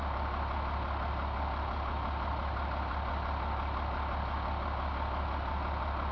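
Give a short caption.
International DT466E turbocharged inline-six diesel engine running steadily, with no change in speed.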